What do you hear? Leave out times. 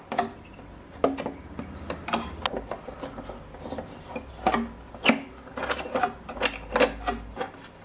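Irregular small metallic clicks and taps of a flathead screwdriver and small screws against a brass lock plate set in a wooden drawer, as the screws are worked in their holes.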